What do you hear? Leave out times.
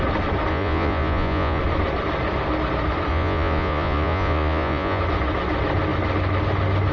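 Multifunction sewing machine running steadily as its needle stitches an embroidery fill into hooped fabric.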